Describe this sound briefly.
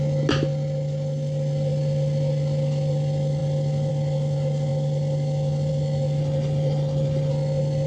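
Steady electrical hum from a Toshiba Glacio two-door refrigerator running with its defrost timer energised and vibrating.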